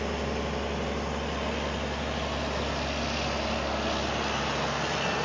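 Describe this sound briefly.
Heavy diesel engine of earthmoving machinery running steadily at the sand pit, a continuous low drone with a steady pitch.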